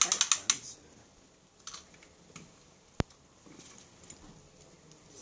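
Quick run of about seven clicks as a cloth tape measure is pulled out of its small round plastic case, then a single sharp click about three seconds in and faint rustling of the tape as it is wrapped around the ankle.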